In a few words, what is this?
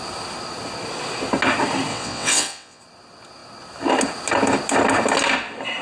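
hand tools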